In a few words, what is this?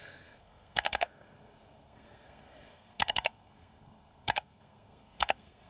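computer clicks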